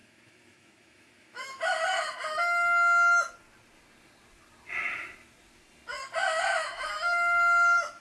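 A rooster crowing twice, the crows about four and a half seconds apart, each ending in a long held note. A brief, softer noise comes between them.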